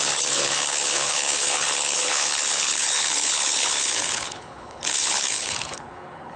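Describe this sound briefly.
Cordless electric ratchet with a T30 Torx socket running as it backs out a trim bolt.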